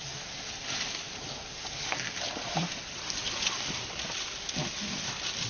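African elephants grazing close by: grass rustling and snapping as they pull it up with their trunks, with a few low thuds.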